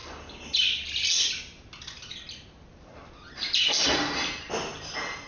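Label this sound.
budgerigar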